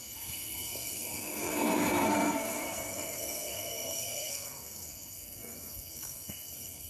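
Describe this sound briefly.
Can of Pepsi Max Cherry fizzing after a sugar-free Polo mint was dropped into it, the mint setting off a rush of bubbles.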